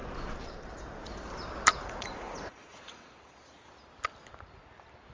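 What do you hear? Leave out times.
Steady rush of flowing river water, with a few sharp clicks and faint bird chirps.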